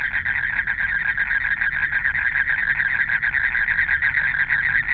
BiHu Park, Taipei City - Frogs sound
In the park, At the lake, Frogs sound, Traffic Sound
Binaural recordings
Taipei City, Taiwan, 19 March 2014, 19:31